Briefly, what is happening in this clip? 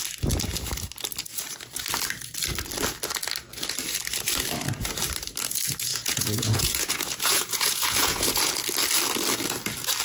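Foil-lined trading-card pack wrapper being torn open and crinkled by hand: a continuous run of irregular crisp crackles and rips.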